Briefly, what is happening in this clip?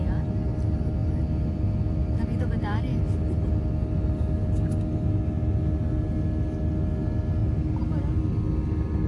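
Jet airliner cabin noise: a loud, steady roar of engines and airflow, with steady engine tones held over it.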